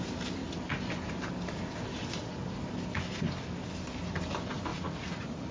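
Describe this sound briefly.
Oiled focaccia dough being folded and pressed by a plastic-gloved hand in a glass baking dish: irregular soft wet squishes and light taps scattered throughout, over a steady low hum.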